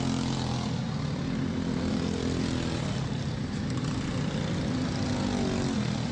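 Briggs & Stratton LO206 kart engines running on the track, their pitch rising and falling as the karts speed up and slow down.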